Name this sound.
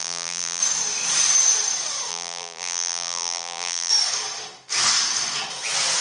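electric drill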